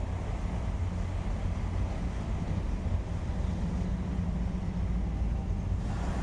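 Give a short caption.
Steady low rumble of a vehicle running.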